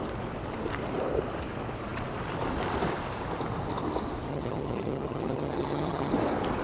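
Sea waves washing against the rocks of a jetty, with wind buffeting the microphone in a steady low rumble.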